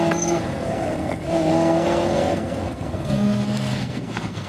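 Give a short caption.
Rally car engines at high revs: an Opel Kadett rises and falls in pitch through gear changes.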